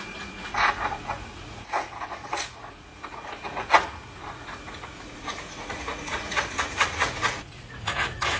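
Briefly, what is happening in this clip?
Small metal hardware clicking and clinking as a bonnet pin with its washer and nut is fitted and turned by hand in its mount. The clicks come in busy runs.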